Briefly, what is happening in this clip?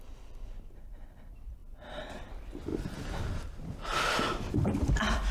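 A man's heavy breathing.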